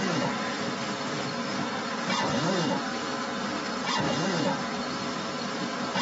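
Suregrave engraving machine cutting lettering into a pewter tankard, over a steady machine hum. Four times, roughly two seconds apart, there is a short sharp scratch of the cutter on the metal, and each is followed by a short whine that rises and falls in pitch.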